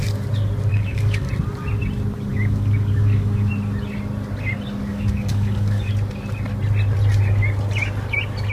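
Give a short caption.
Ducklings peeping: many short, high chirps scattered throughout, over a steady low hum.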